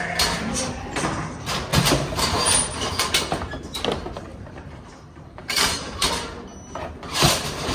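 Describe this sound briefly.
Gallagher sheep-weighing crate in use: steel gates and frame clanging and sliding as lambs are run through, with hooves knocking on the crate floor.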